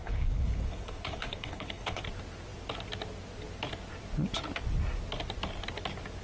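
Typing on a computer keyboard: a run of quick, irregular key clicks as a name is typed out, with a couple of dull low bumps, one near the start and one about five seconds in.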